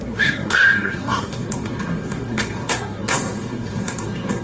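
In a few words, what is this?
dog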